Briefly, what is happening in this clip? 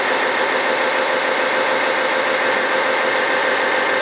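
Radio-controlled model heavy machines running with a steady, engine-like idle and a constant hum that does not change in pitch or level.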